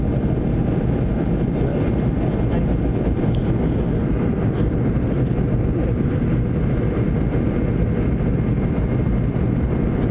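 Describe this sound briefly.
Steady cabin noise of an airliner in flight: engines and rushing air heard from inside the cabin, mostly low and even.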